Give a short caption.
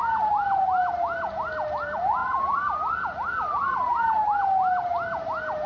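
A siren wailing.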